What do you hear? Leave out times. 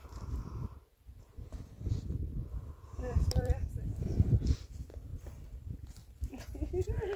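A woman and a child talking in short exchanges, with scattered sharp knocks in between.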